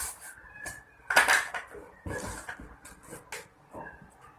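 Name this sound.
balloon pump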